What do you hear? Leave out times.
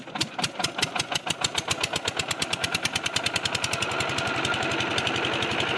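Small diesel water-pump engine being started.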